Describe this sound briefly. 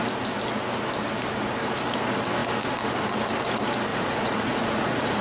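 Light clicks and taps of a small object being handled by hand, dozens of quick irregular ticks over a steady hiss.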